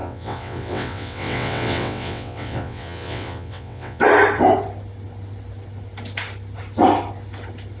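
A puppy barking: a loud double bark about four seconds in and a single bark about three seconds later.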